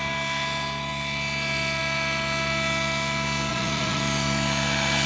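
Gaui X7 electric RC helicopter sitting on the ground with its rotor still spinning: a steady, even whine from the motor and drivetrain over a low rotor hum.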